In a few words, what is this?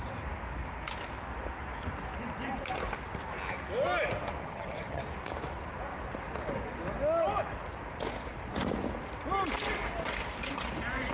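hockey stick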